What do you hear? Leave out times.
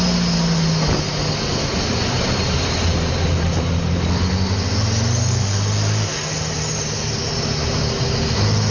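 Diesel race truck engine heard from inside the cab at racing speed, its revs climbing and dropping through gear changes, with a high turbo whistle that rises and falls with the throttle.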